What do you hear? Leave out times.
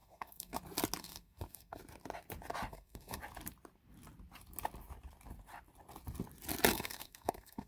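Clear plastic shrink wrap crinkling and tearing as it is pulled off a cardboard trading-card box, in irregular crackles.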